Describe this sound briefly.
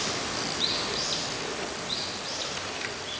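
Forest ambience.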